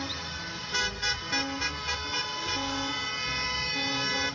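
School bus sound: a long, steady horn-like tone, with a few short clicks about a second in.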